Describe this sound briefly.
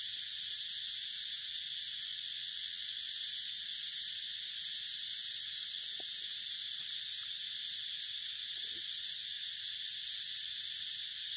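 Steady, high-pitched chorus of insects buzzing in the forest, unbroken throughout.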